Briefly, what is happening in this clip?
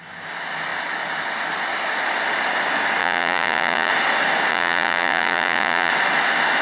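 Tecsun PL-660 radio receiver's longwave static.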